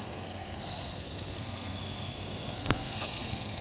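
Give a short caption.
Align T-Rex 450 electric RC helicopter in flight: a steady high-pitched whine from its motor and drivetrain, wavering a little in pitch.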